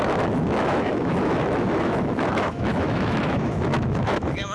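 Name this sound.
wind noise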